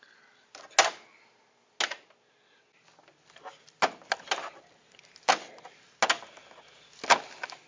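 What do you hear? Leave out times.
Plastic action figures knocked together and against a plastic toy playset by hand: irregular clicks, clacks and taps, some in quick clusters, with handling rustle in between.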